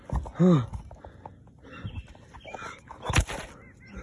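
A person's short, breathy sigh about half a second in, then faint breathing and rustle, and a single sharp knock near the end, the loudest sound.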